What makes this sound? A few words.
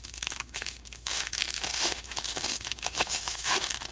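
card pack wrapper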